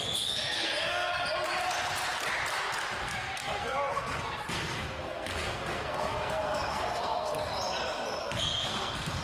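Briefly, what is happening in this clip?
Indoor basketball game: a basketball bouncing on a hardwood gym floor amid players' shouts and footfalls, all echoing in a large gymnasium.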